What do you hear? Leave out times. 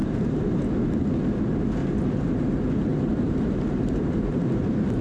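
Boeing 737-200's Pratt & Whitney JT8D turbofans in reverse thrust during the landing roll, a loud steady rumble heard inside the cabin.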